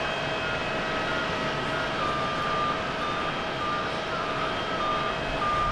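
Jet engines of a Boeing 787-9 climbing out after takeoff, a steady rushing noise with a faint whine. From about one and a half seconds in, a high beep repeats about twice a second.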